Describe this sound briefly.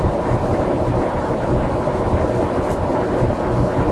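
Steady low background hum and noise.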